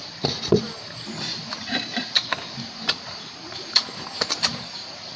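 A scattering of short, sharp clicks and taps from fingers and plates during a meal eaten by hand, about eight in all, over a faint steady high hiss.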